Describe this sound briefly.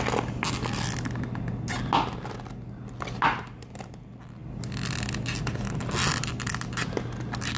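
Clear plastic toy capsule packaging being handled and pried at: irregular crinkling and scraping with several sharp clicks, as a stuck plastic stick is worked loose.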